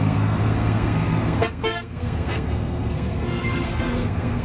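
Hino AK1J bus engine running with a steady low drone under the cab. A short horn blast sounds about one and a half seconds in, and a fainter tone falls in pitch a couple of seconds later.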